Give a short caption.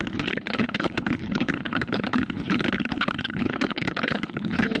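Road bicycle jolting over cobblestones, picked up by a camera mounted on the bike: a continuous dense rattle and clatter of the frame and mount shaking on the stones.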